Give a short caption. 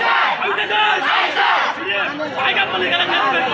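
A large crowd of students shouting slogans together, many voices overlapping loudly and continuously.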